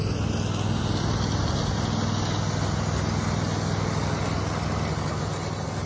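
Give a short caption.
Riding lawn mower with a rear grass-sweeper attachment, its engine running steadily.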